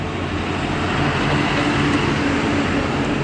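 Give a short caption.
A motor vehicle running past on the road.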